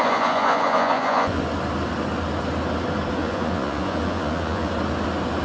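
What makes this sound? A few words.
reversing alarm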